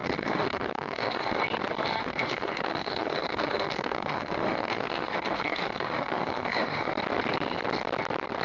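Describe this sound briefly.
Loud wind buffeting the microphone of a motorcycle cruising at highway speed, with the bike's engine running underneath.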